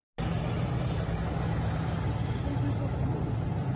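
Tanks driving past with a loud, steady, deep engine rumble that cuts in suddenly about half a second in after silence.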